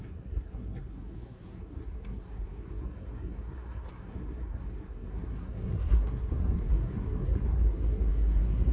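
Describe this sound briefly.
Car road noise heard from inside the cabin while driving on wet pavement: a steady low rumble with tyre hiss.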